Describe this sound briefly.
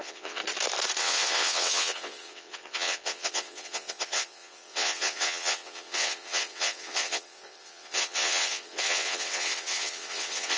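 Crinkly material being handled and rustled in many short, irregular bursts, fairly faint, over a faint steady hum.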